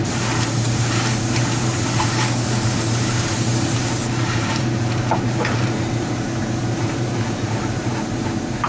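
Airbrush spraying thinned black paint at about 20 psi: a steady hiss whose highest part drops away about halfway through. There is a steady low hum underneath and a few light clicks near the end.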